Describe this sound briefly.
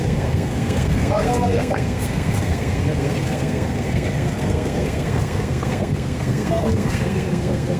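Wind rumbling on the microphone over small waves washing against shore rocks, with distant voices calling out in the later part.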